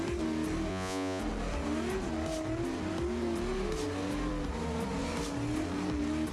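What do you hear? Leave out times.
A Baja trophy truck's engine revving hard, its pitch rising and falling over and over, with the tyres squealing as it spins donuts on pavement.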